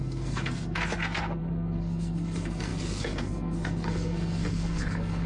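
Sheets of paper rustling as they are picked up and handled, loudest about half a second in, with a few light clicks and knocks later, over a steady low hum.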